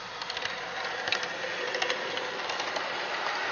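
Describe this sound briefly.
HO-gauge model train rattling along its track, with irregular small clicks from the wheels over the rails.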